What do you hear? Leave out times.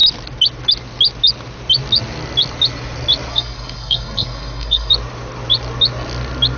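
Domestic chicken chick, a few weeks old, peeping.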